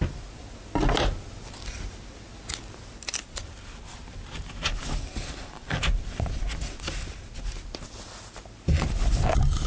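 Linen fabric stretched in a wooden embroidery hoop being handled: rustling cloth with a few sharp clicks and taps, the sharpest about half a second in, and a louder rustle with knocks near the end as the hoop is shifted.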